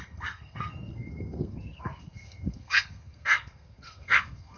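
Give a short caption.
Dogs barking in play: many short, sharp barks in quick runs while they chase each other.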